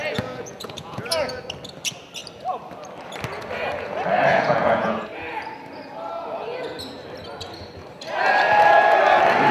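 Game sound in a gym: a basketball bounced on the hardwood court, with short sneaker squeaks and voices around the court, the voices getting louder near the end.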